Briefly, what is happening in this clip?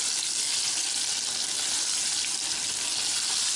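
Battered crab legs deep-frying in hot vegetable oil in a saucepan, just dropped in.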